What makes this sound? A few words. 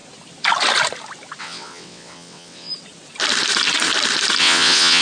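frying food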